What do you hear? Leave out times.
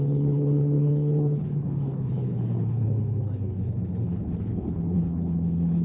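Mk7 VW Golf GTI's turbocharged 2.0-litre four-cylinder heard from inside the cabin under hard driving. The engine note climbs steadily in pitch as the car pulls through the gears, dropping back at each shift or lift, several times over.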